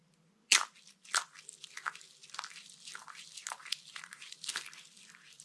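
Dry soap curls and crumbs crushed between the fingers: a sharp crack about half a second in, another half a second later, then a quick run of crisp crunches.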